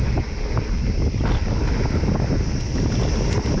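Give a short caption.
Wind buffeting the camera microphone and tyres rolling over a dirt singletrack as a Giant Reign electric mountain bike is ridden along the trail, with frequent small knocks and rattles from the bike over bumps.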